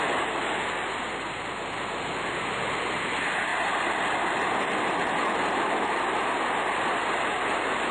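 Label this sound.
sea waves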